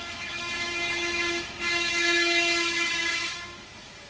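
A horn sounding a long, steady, single-pitched blast, briefly broken about one and a half seconds in, then fading out near the end.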